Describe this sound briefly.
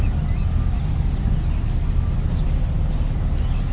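Wind rumbling on the microphone, steady throughout.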